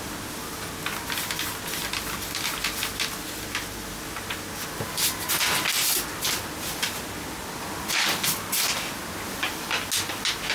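Irregular light clicks and taps of painting tools being handled, such as a brush and a small plastic paint cup, with louder clusters about five and a half seconds in and again about eight seconds in.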